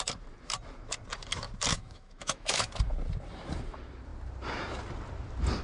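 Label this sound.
handling noise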